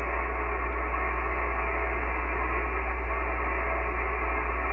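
Steady hiss of HF band noise from an Icom IC-7300 transceiver's speaker, tuned between stations with no voice coming through.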